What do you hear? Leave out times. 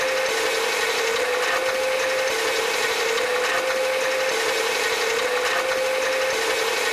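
Taiwan Railways passenger train running noise.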